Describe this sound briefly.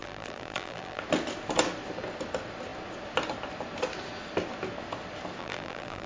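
Metal case panels and screws of a mains inverter being handled and fitted together.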